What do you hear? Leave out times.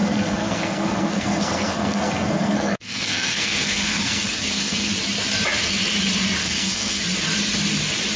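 Food frying in hot oil in a wok, a steady sizzle, with a couple of light knocks of a metal ladle against the pan.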